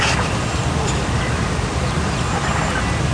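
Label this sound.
bird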